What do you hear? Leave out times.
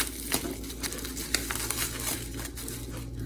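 Thin clear plastic wrapping crinkling as it is handled and pulled open by hand.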